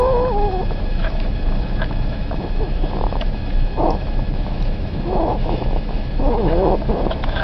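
Snoring in sleep: several rough snoring breaths about a second or so apart, after a short falling pitched snort-like sound at the start.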